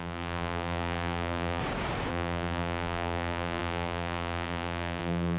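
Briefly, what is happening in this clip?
Ocean surf.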